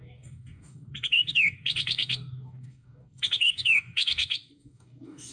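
Ruby-throated bulbul (kutilang emas) singing two short, loud phrases about a second apart. Each phrase is a quick run of clear whistled notes with a twisting, sliding note in the middle.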